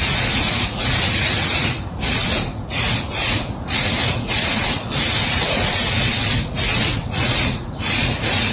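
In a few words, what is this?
spray can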